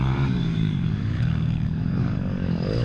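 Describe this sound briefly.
Several dirt bike engines running on a motocross track, revving up and down in pitch as the riders accelerate and ease off through the corners.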